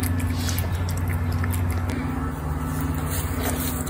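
A cat chewing wet food from a plate, faint small bites and clicks over a steady low hum.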